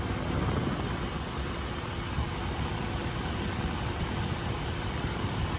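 Car engine idling steadily under the hood with the AC switched on: the compressor clutch is engaged and the compressor is turning off the drive belt, with the condenser fans running.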